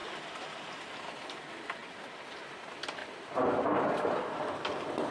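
Hail and rain falling in a steady hiss, with scattered sharp ticks of hailstones striking, and a short burst of thunder a little over three seconds in.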